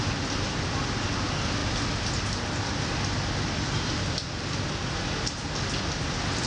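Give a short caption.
Steady rain hissing on the boat's deck and canopy.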